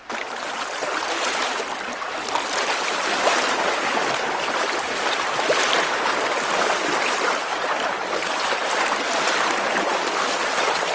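River water splashing and swishing around the legs of someone wading through the current, a dense steady rush that starts suddenly about half a second in.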